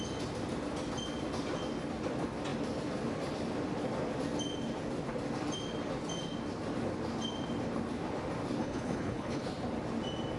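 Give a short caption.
Long metro-station escalator running while being ridden.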